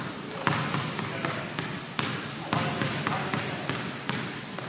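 A basketball dribbled hard on a hardwood gym floor: a run of sharp bounces, roughly two a second and unevenly spaced, each echoing briefly in the large gym.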